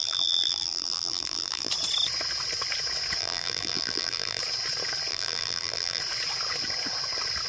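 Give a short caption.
Steady high-pitched drone of insects calling outdoors.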